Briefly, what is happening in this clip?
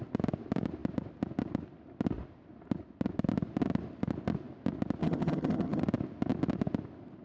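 Senatore Fireworks aerial shells bursting.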